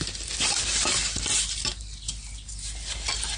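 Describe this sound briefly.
Dry, sandy soil being scraped and dug away from the base of a wild bamboo shoot with a hand digging tool.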